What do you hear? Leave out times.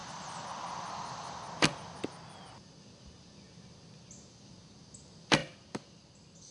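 Four shots from a wooden longbow. Each is a sharp string snap on release.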